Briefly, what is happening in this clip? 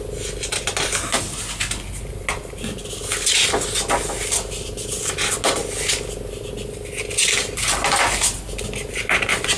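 Sheets of sturdy patterned journal paper being handled and turned over.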